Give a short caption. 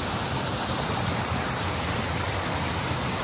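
Small mountain stream rushing over a little cascade: a steady wash of water.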